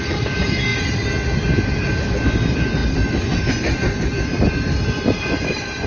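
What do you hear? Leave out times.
Double-stack intermodal freight cars rolling past, a steady low rumble with wheels clacking over the rail joints. A steady high ringing tone runs underneath.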